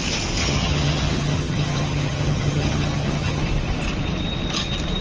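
Steady outdoor rumble and hiss of wind buffeting the microphone, mixed with road traffic.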